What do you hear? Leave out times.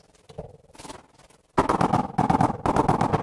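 Mallet tapping rapidly on 50×25 ceramic wall tiles, bedding them into the tile adhesive.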